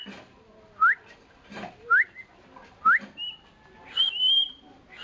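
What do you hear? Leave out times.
Common myna whistling.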